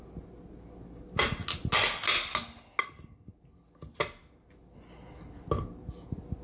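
Kitchen knife cutting a peeled sweet potato and knocking against the plate beneath: a quick cluster of sharp knocks about one and a half seconds in, two more a little later and a last one near the end.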